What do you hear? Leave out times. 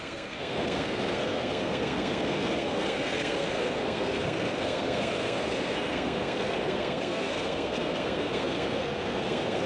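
Wind rushing over the microphone on a fast downhill run along an asphalt road, mixed with rolling noise.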